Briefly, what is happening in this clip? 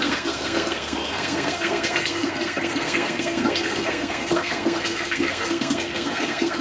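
Wort draining from an orange drink-cooler mash tun as a steady running, pouring stream: the first runnings of an all-grain mash after starch conversion, before a batch sparge.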